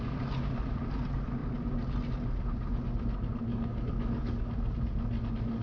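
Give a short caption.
Car engine and tyre noise heard from inside a moving car's cabin, a steady rumble throughout. The engine note rises and falls slightly as the car speeds up and slows.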